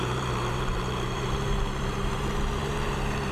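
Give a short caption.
Kubota M6040 tractor's four-cylinder diesel engine running steadily under load while it pulls a rotary tiller through flooded paddy mud.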